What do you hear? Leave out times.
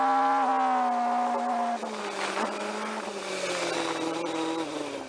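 MV Agusta Brutale motorcycle engine heard from the rider's seat, with wind noise, as the bike slows at low speed. The engine note holds steady.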